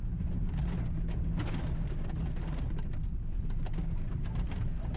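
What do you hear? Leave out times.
Cabin noise of a Suzuki Grand Vitara driving over a rough dirt forest track: a steady low engine-and-road drone with scattered knocks and rattles from the bumpy ground.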